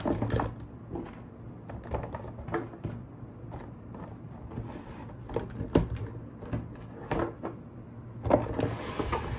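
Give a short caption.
Plastic toy animal figures knocking and clattering against one another as they are put into a box full of figures.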